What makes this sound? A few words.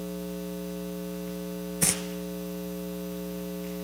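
mains hum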